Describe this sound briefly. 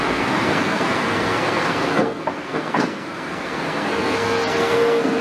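Demolition excavator's diesel engine and hydraulics running steadily under load, with a steady whine over the engine noise.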